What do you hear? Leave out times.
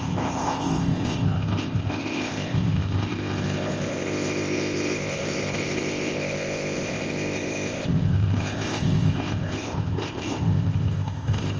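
Honda CG125's air-cooled single-cylinder four-stroke engine running and being revved by hand.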